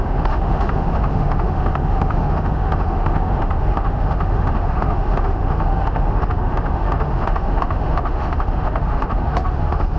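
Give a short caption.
Sped-up in-car sound of a Triumph TR5 on the move: the 2.5-litre straight-six engine with wind and wet-road tyre noise in a steady drone, overlaid by a rapid fine ticking.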